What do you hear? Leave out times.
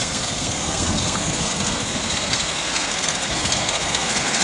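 A long miniature railway train of fourteen ride-on carriages rolling past on the track, growing louder as it comes close and fading away after it passes.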